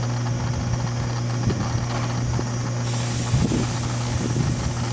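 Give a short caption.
A 413 series electric train standing at the platform, its onboard equipment giving a steady low hum.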